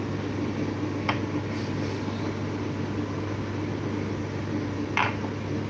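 Steady low machine hum, with two short sharp knocks: one about a second in and one about five seconds in.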